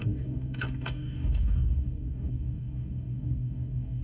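A few sharp plastic clicks, about three within the first two seconds, from a hand working the switches of a car's overhead light console, with a soft low thump near the last click. A steady low hum from the car runs underneath.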